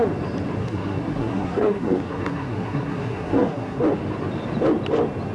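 A dog barking: short barks in loose pairs and singles, about eight in all.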